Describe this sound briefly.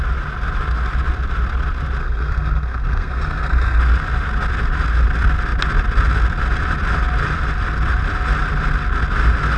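Suzuki Burgman 650 maxi-scooter riding along an open road: a steady engine drone under heavy wind rumble on the microphone.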